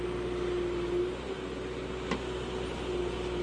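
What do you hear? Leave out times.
Backhoe loader's diesel engine running under load, with a steady whine from the hydraulics as the digging arm works.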